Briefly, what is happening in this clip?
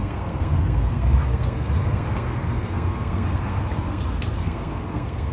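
Wind buffeting the camera microphone.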